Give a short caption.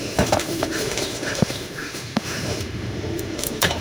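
A few sharp clicks and taps from handling a plastic engine-oil bottle as its screw cap is twisted open. Soft bird calls sound in the background.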